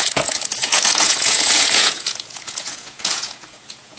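Plastic shrink wrap crinkling as it is peeled off a small cardboard box. It is dense and loud for about two seconds, then thins to a few quieter crackles.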